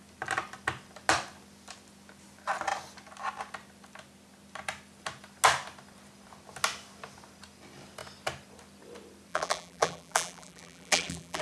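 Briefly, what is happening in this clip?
Fingers prying at the plastic hard-drive compartment cover on the underside of a Dell Vostro 1015 laptop: irregular sharp plastic clicks and taps as the lid is worked loose.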